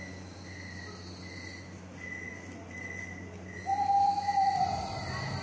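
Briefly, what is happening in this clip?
Horror-act backing track played over a hall PA.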